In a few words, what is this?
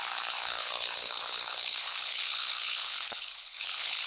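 power drill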